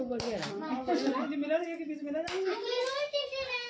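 A high-pitched child's voice, with no clear words, rising and falling in one long drawn-out sound near the end, over other voices. Short clicks and rustling of baby clothes being handled and unfolded.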